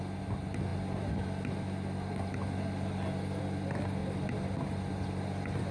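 Outdoor pickup basketball on an asphalt court: scattered short knocks and squeaks of the ball and players' shoes, about one a second, over a steady low hum.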